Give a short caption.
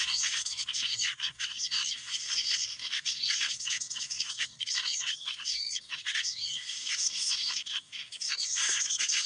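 Bird-trapping lure recording: a dense, agitated chorus of small songbirds chirping and twittering rapidly over one another, mixed with the noisy calls of sooty-headed bulbuls.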